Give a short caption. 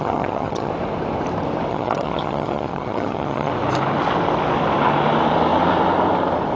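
Urban road traffic.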